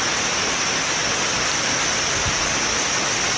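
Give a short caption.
Steady rush of a large waterfall's falling water, an even hiss-like noise with no breaks.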